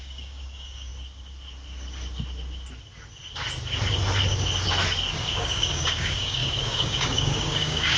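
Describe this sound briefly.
Crickets chirping steadily in a continuous high trill.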